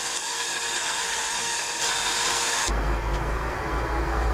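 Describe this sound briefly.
Small wooden ring blank held against a running bench sander's abrasive face: a steady grinding hiss over the machine's hum.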